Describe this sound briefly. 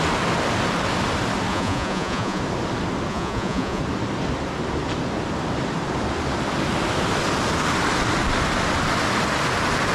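Steady rush of water from a mountain stream running through a rocky gorge.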